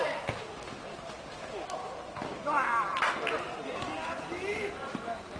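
A football being kicked on a dirt pitch: one sharp kick about two and a half seconds in, with a lighter touch earlier, among shouts from players and onlookers.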